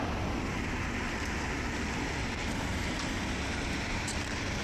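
Steady outdoor background noise of distant road traffic, with a few faint ticks.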